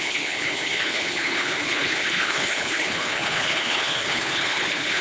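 Cordless drill running steadily, its bit boring out the head of a stripped bolt.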